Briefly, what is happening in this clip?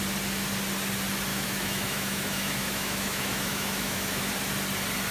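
Bottle inverting (overturn) sterilizer machine running: a steady hum from its conveyor drive motors over a constant hiss.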